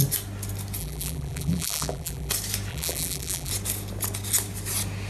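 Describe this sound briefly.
Folded paper slip being unfolded by hand.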